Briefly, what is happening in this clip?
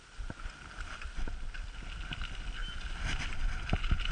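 Mountain bike descending a dirt trail: wind buffeting the camera microphone as a low rumble, with the bike rattling and clacking over bumps.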